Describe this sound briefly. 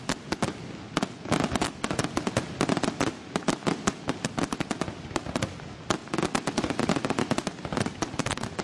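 Fireworks display: aerial shells bursting in a rapid, continuous barrage of bangs and crackles.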